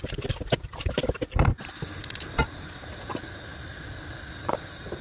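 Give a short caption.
Knife chopping okra on a plastic cutting board.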